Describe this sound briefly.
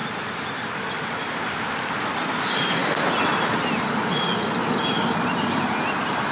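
Domestic ducks quacking softly and repeatedly as they follow along, hungry for feed.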